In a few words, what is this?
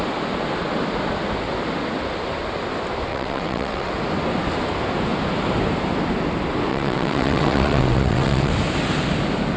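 ocean waves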